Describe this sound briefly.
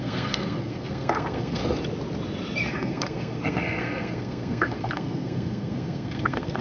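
Water lapping and gurgling against the hull of a small fishing boat, a steady low wash, with a few faint clicks and knocks from handling.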